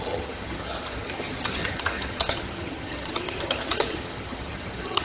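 Computer keyboard keys clicking in irregular bursts as words are typed, over a steady hiss.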